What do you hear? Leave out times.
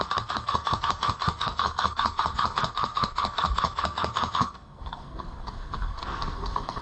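Airsoft electric rifle firing on full auto: a short burst of rapid, evenly spaced clicks.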